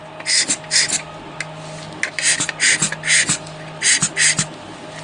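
A hand-squeezed rubber air blower puffing air in about a dozen short hisses, in quick irregular clusters, to blow dust off a camera lens element.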